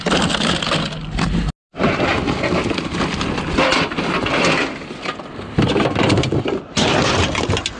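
Empty aluminium drink cans and plastic bottles clattering and crinkling as they are tipped from a plastic bag into a plastic tote and handled and crushed there, with many irregular knocks. A short gap of silence about one and a half seconds in.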